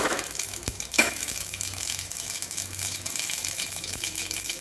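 Mustard seeds sizzling and crackling in hot oil in a kadai, a steady hiss full of tiny pops with a louder flare-up about a second in, as the seeds splutter during tempering (vaghar).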